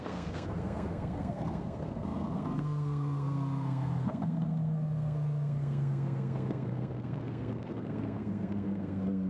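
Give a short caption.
Wind and road noise of cars driving at highway speed.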